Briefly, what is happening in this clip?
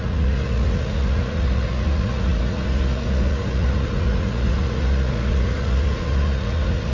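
A rack railway train running steadily.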